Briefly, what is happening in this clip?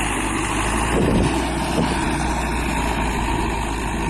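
Belarus MTZ tractor's diesel engine running under load while the tractor and its towed spreader churn through deep wet mud.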